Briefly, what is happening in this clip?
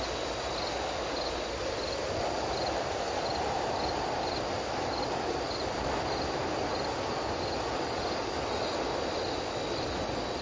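Night insect ambience.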